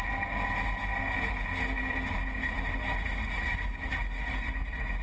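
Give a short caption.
Side-by-side UTV's engine running steadily at speed on a dirt trail, heard from a camera mounted on the vehicle's hood. A heavy low rumble from wind and the rough ride runs under a steady whine.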